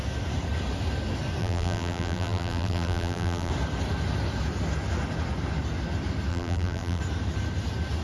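Norfolk Southern manifest freight train's loaded gondola cars rolling past: a steady, heavy rumble of steel wheels on rail, with a faint steady high whine over it.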